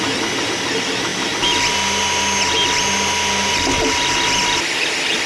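Creality CR-10S 3D printer running mid-print: its stepper motors whine in steady tones that shift as the head changes moves, over the whir of its cooling fans. A higher steady tone joins about one and a half seconds in and stops about four and a half seconds in.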